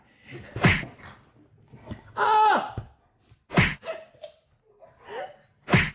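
Black Labrador Retriever barking in play: three short, sharp barks spaced two to three seconds apart, with a longer falling cry between the first two.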